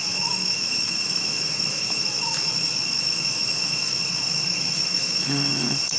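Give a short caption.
Steady high-pitched insect chorus holding two unchanging tones.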